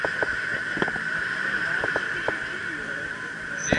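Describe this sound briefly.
Beach surf washing ashore, with crowd voices and scattered short clicks.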